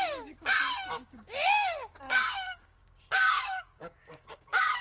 Geese are shouting when seeing us. This makes children scream too. The white goose is particularly painful ! Yeerk !
Nogent-le-Roi, France